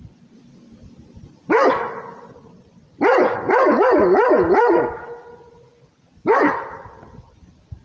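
Rhodesian ridgeback barking territorially: one bark, then a quick run of about five barks, then a single bark near the end.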